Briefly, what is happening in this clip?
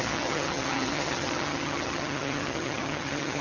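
Steady rumble of city vehicle traffic, with a faint, even hum running through it.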